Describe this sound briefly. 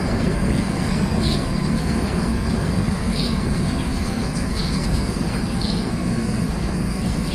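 Insects chirping.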